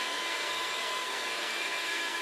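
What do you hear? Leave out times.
Vacuum motor of a vacuum-forming table running steadily, a loud whine over a rushing hiss, as it sucks a heated plastic sheet down over a canopy form.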